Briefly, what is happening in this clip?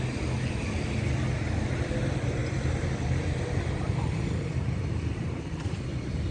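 Steady low engine drone, with outdoor noise above it.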